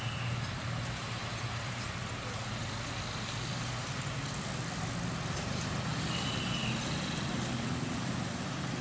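Road traffic dominated by a large vehicle's engine running close by, a steady low hum over the wash of passing traffic; the engine's pitch rises a little about halfway through.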